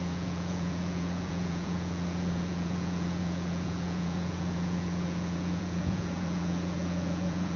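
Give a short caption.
Steady low mechanical hum with an even hiss over it, from machinery running continuously.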